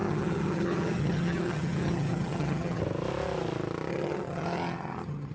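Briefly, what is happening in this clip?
Racing quad (ATV) engines revving hard, the pitch rising and falling with the throttle as the quads ride the trail.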